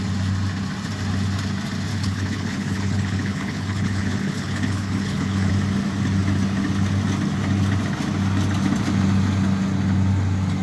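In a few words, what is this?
combine harvester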